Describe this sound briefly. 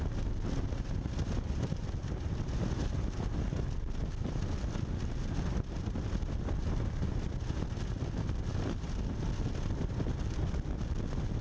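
Porsche Cayman GTS's 3.4-litre flat-six running at speed on a race track, heard from inside the cabin with heavy road and wind noise. The sound is steady throughout.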